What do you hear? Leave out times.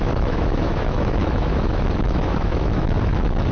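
Loud, steady wind buffeting on the microphone of a moving motorcycle.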